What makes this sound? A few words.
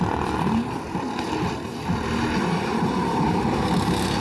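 go-kart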